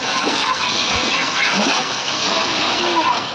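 Sea water splashing around children wading and floating in the shallows, with high children's voices calling out at the start and again about one and a half seconds in.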